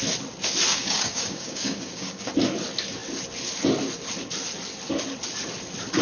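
Gloved hands kneading wet dough in a plastic-lined steel bowl: irregular squelches with plastic bag rustling, the strongest about three times in the middle and near the end.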